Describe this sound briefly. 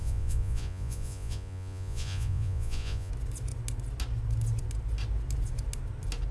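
Metal knitting needles clicking and tapping irregularly as stitches are knitted across a row by hand, over a low steady rumble.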